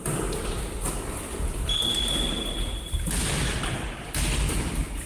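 Volleyball being struck by players' hands in a rally, a run of sharp thuds several times a second apart, with footsteps on the wooden hall floor. A single high squeak, held about a second, comes near the middle.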